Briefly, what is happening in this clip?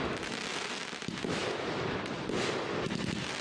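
Aerial fireworks bursting in quick succession.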